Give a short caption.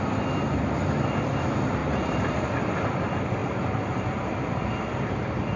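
Diesel engine of a loaded Cat 730 articulated dump truck running steadily as it drives off, with earthmoving machinery working. A reversing alarm beeps faintly at intervals.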